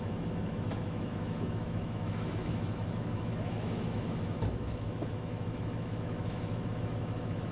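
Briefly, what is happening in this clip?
Mercedes-Benz Citaro C2 Ü Hybrid city bus's diesel engine idling steadily with the bus at a standstill, heard from inside the passenger cabin.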